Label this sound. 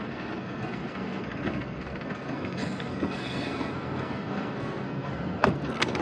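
freight train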